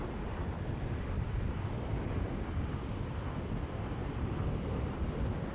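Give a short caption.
Pacific surf washing steadily onto a sand and cobble beach, with wind buffeting the microphone in a low, gusty rumble.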